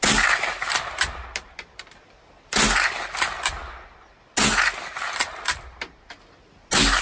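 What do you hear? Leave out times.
Pump-action .22 rifle firing about twenty single shots, each a sharp crack with a short echoing tail.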